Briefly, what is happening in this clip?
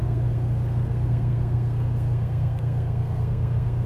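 Steady low drone of a passenger train heard from inside the carriage.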